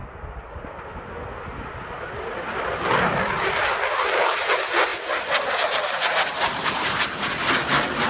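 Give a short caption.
Fighter jet flying past low.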